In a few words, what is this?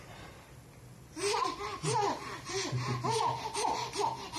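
baby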